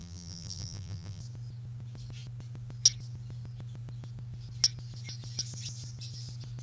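Barn swallow twittering at its nest in a high, scratchy chatter, with two sharp clicks about two and a half and four and a half seconds in. Under it runs a steady low hum and a fast, faint regular ticking.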